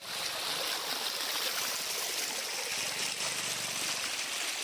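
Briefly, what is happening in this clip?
Shallow stream running over stones, heard close at water level as a steady, even rush of water.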